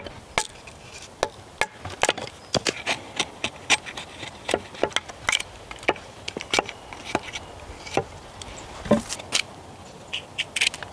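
Small hatchet chopping into a freshly cut tree branch: a long series of sharp wooden knocks, roughly two a second, growing sparser near the end.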